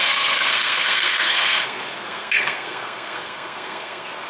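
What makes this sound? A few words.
pepper mill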